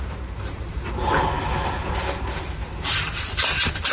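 Tarot cards being handled: the deck rubs softly in the hands, then a few quick card slides near the end as shuffling starts.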